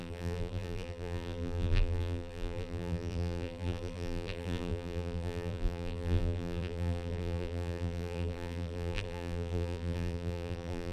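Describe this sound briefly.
Steady low rumble of a vehicle driving along a street, heard as road and wind noise on an outside-mounted camera's microphone. A few sharp ticks, and some brief high chirps in the later part.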